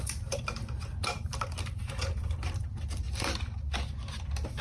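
Paper banknotes being handled, shuffled and pushed into a clear vinyl cash envelope: a run of soft rustles and light clicks, with two sharper ones about a second in and about three and a half seconds in, over a steady low hum.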